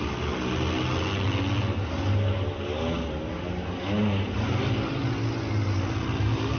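Engines of several demolition-derby vans and small trucks running together as a loud, steady low rumble. Their pitch rises and falls as the drivers rev.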